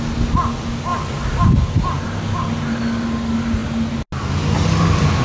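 Cicadas singing: a short mid-pitched note repeated about every half second, then a thicker overlapping chorus of the same notes after a brief dropout about three and a half seconds in. Low wind rumble on the microphone underneath, with a thump about one and a half seconds in.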